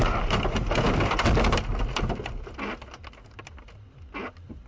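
Car ploughing off the road into deep snow, with snow and debris pelting the body and windscreen in a dense rattle of hits. It is loudest for the first two seconds, then dies away to scattered hits.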